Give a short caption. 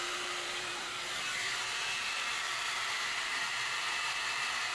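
Amika hot-air blower brush running steadily, a rush of air with a thin motor whine, as it is drawn through a section of hair.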